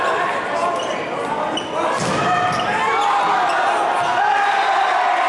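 Volleyball rally in an echoing gymnasium: the ball struck with sharp thuds, the clearest about two and a half seconds in, under continuous shouting from players and spectators.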